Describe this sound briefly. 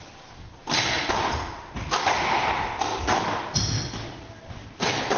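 Squash rally.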